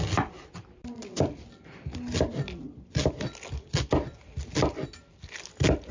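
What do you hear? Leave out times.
Meat cleaver chopping an onion on a wooden cutting board.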